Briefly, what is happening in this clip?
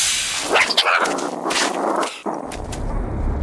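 A meerkat's bark-like calls.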